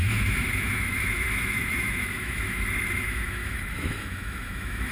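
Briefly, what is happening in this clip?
Wind rushing over the camera's microphone in wingsuit flight.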